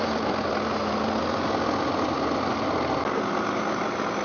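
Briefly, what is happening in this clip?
1976 John Deere 450-C crawler bulldozer's diesel engine running steadily under load as the dozer pushes dirt and rock along a gravel road. The engine note shifts abruptly a few times.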